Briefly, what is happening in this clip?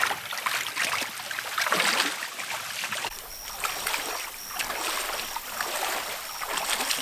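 Shallow, flowing river water splashing around wading feet and an inflatable raft being walked through by hand.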